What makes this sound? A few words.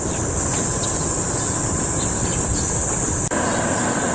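animal call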